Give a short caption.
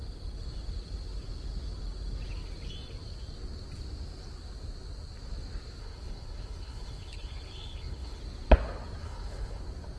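Insects.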